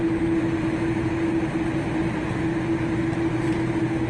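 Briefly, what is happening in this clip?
Jet airliner cabin ambience.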